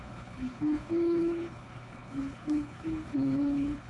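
A young woman humming a short tune of about seven notes, two of them held longer.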